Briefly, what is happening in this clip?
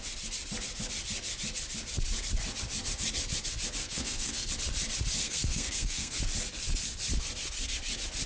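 Folded sandpaper rubbed back and forth by hand over a car body panel coated in Evercoat Feather Fill primer, in quick, even strokes, sanding off the guide coat to show remaining scratches.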